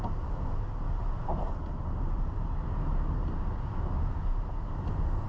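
Steady low rumble of road noise heard inside a car cabin at highway speed on a wet road, with a few faint clicks.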